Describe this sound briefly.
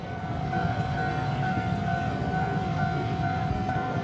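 TEMU2000 Puyuma tilting express train running on the rails with a steady rumble and a few sharp clacks.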